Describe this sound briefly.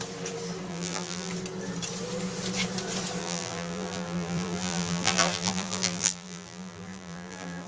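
Plastic housing of an HP inkjet all-in-one printer being handled and pried at by hand: many short clicks and knocks.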